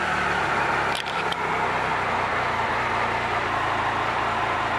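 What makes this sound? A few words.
motorcycle engine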